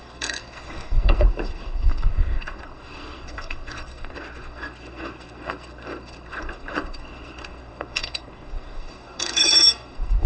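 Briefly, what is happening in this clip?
A stepper motor and its metal mounting plate being worked loose and lifted off the Y axis of a CNC mill by hand.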